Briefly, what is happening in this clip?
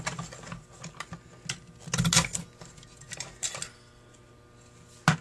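Small metal parts of a Holley 1904 carburetor being handled and taken apart by hand: scattered light clicks and clinks of metal.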